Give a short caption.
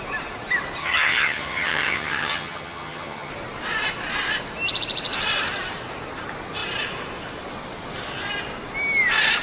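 Several wild birds calling: scattered sharp chirps, short curving whistles and a couple of quick rattling trills, over a steady background hiss.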